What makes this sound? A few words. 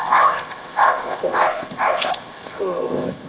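dog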